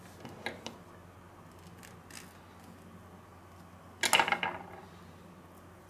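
Small knife and sausage handled on a wooden cutting board: a few faint clicks about half a second in, then a short clatter a little after three and a half seconds in as the knife is laid down on the board. A low steady hum runs underneath.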